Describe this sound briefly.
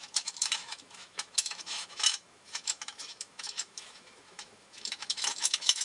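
Clicks, taps and scraping of a flashlight and an offset rail mount being handled and fitted together by hand. The sound comes in several bursts of rattling clicks.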